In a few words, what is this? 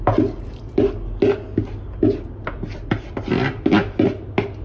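spoon on bowl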